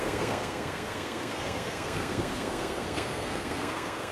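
Steady wash of small sea waves on the beach, with wind on the microphone.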